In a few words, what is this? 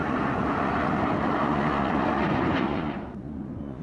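jet aircraft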